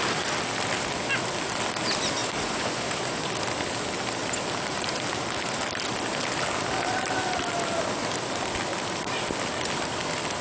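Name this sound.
songbird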